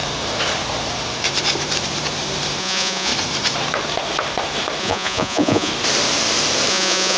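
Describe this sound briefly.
Brushes scrubbing a foam-covered engine bay, with scratchy scrapes and a run of sharp clicks and taps.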